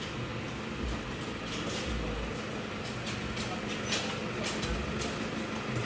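Steady background hum of vehicles and machinery, with a few light footsteps on brick paving.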